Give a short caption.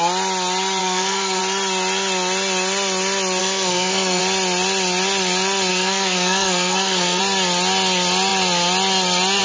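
Stihl chainsaw at full throttle rip-cutting a log lengthwise along the grain, the engine note wavering under load.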